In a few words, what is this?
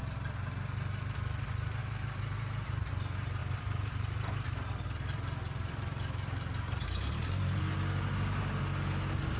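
tractor engine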